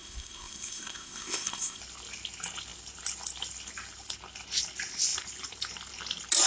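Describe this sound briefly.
Spatula stirring thick curry in a metal kadai.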